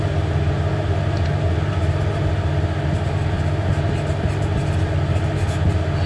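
Steady low hum of room background noise, without speech.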